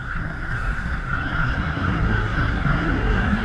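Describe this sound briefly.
Wind rushing over an action camera's microphone while skiing downhill, with the skis hissing and scraping on the snow and swelling at the turns.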